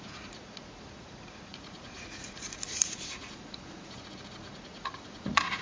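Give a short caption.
Handling noise from an HTC Sensation 4G smartphone: its back cover scrapes and rubs against the body as it is fitted over the battery, with a series of sharp clicks as it snaps into place and as the phone is handled.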